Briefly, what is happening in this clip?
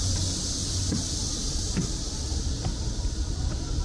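City ambience of low traffic rumble and a steady high hiss, with a few soft taps scattered through it.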